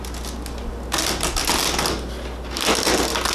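Plastic wall stencil being peeled off a textured wall against its spray adhesive: two spells of rapid crackling, each about a second long, the first starting about half a second in and the second near the end.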